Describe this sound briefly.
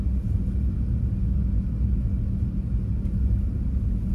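Steady low rumble of an Airbus A380's engines and rushing air, heard inside the upper-deck cabin during the climb after takeoff, with a steady hum under it.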